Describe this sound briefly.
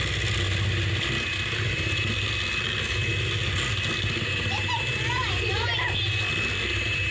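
Corded electric hand mixer running steadily on its lowest speed with a steady high whine, its twin beaters whipping heavy cream and cocoa in a stainless steel bowl.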